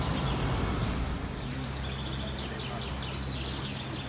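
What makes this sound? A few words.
bird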